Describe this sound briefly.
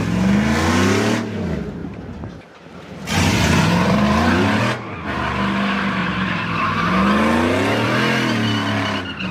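Car engines revving up and falling back again and again, with tyres squealing and skidding as cars drift and spin donuts.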